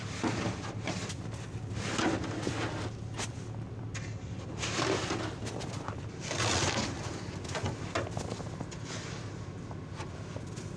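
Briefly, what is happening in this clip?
Snow brush sweeping heavy snow off a pickup truck's roof and side, a series of irregular swishing strokes, with snow sliding and dropping off the body.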